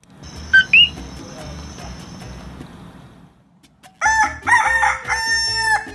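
A rooster crowing, starting about four seconds in: several short notes then a long held note that drops at the end. Before it, a steady hiss with a high thin whine and a short, loud two-note chirp rising in pitch about a second in.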